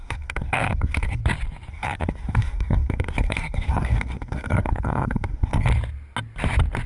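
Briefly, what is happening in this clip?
Handling noise from a GoPro Hero 3+ being adjusted by hand: fingers rubbing, tapping and clicking on the camera and its mount, with an irregular low rumble.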